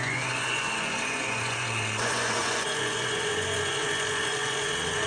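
Small electric kitchen appliance motor running at high speed, a steady whirring whine. Its pitch steps up about half a second in and shifts again midway, then begins to fall as the motor winds down near the end.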